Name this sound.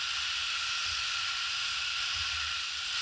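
spray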